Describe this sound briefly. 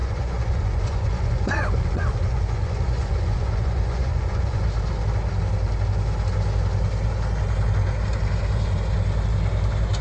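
Combine harvester engine running steadily under load while harvesting heavy paddy, a constant low drone.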